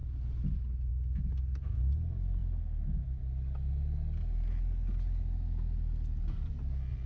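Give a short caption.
Jeep Wrangler JK's engine running at low speed as it crawls along a rough trail, heard from inside the cab.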